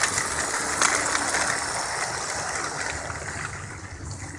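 Motorised LEGO train, driven by 9V LEGO train motors, rolling past close by: a steady rushing clatter of wheels on plastic track with sharp clicks, loudest as it passes and fading over the last couple of seconds.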